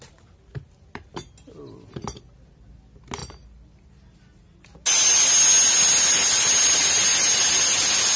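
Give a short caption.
Scattered light clicks and knocks of hand tools and metal parts as a two-stroke chainsaw is taken apart.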